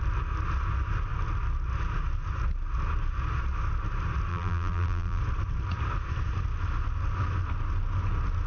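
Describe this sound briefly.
Steady rushing wind on a bike-mounted action camera's microphone during a fast road descent, mixed with the hum of bicycle tyres on asphalt.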